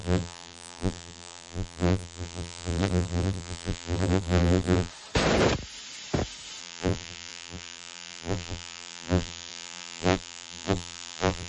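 Fiber laser cutting head cutting thin sheet metal: the assist gas hisses in short bursts, about one or two a second and one longer one near the middle, as each small part is pierced and cut, over a steady background noise.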